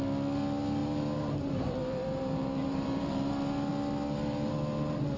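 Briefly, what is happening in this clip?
Opel Kadett 2.0e rally car's four-cylinder engine at full throttle, heard from inside the car.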